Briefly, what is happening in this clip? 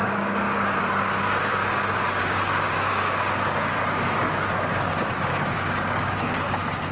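Ford 8830 tractor's six-cylinder diesel engine pulling a New Holland BB940 large square baler while it bales hay, both running steadily.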